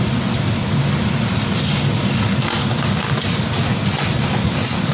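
Scissors snipping through construction paper: a series of short, crisp cuts, more frequent in the second half, over a steady low hum.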